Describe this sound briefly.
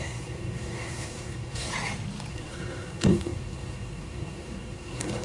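Card stock being handled, rubbing and sliding over paper and the craft mat.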